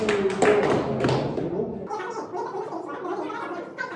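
Fast-forwarded audio of voices sped up into garbled chatter, mixed with quick taps and thuds of feet on a studio floor. About two seconds in, the low end drops out abruptly.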